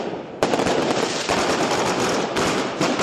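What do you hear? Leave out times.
Firecrackers exploding.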